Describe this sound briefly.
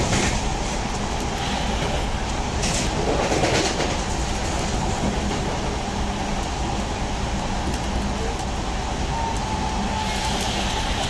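An express train's passenger coach running at about 110 km/h, heard from inside: a steady heavy rumble of wheels on rail.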